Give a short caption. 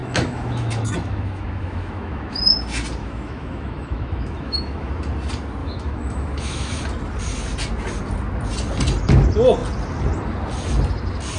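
Trials bike hopping and landing on wooden pallets: a few sharp knocks and creaks.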